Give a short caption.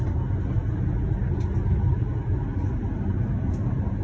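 Steady cabin noise inside a Boeing 737-800 parked at the gate: a low air rush with a steady hum, typical of the cabin air-conditioning running.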